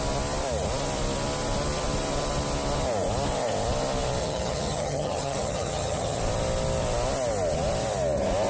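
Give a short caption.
Small two-stroke chainsaw running at high revs with its chain cutting into a wooden block; the engine pitch rises and falls over and over as the chain works through the wood.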